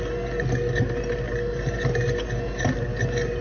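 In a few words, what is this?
hand mixer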